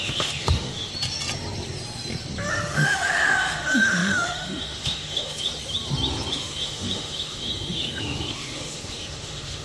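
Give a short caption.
Farmyard chickens.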